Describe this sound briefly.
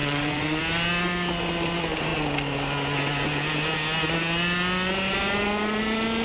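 125cc two-stroke racing kart engine heard onboard, revving hard on the straights and falling in pitch as it slows for corners.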